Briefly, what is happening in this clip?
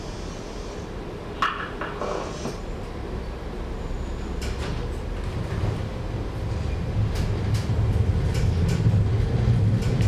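Stockholm Spårvägar A31 tram 333 pulling away from inside the car.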